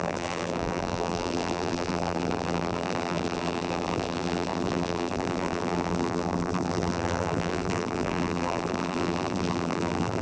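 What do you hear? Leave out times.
Ocean surf washing and foaming up the beach in a steady rush, with wind on the microphone.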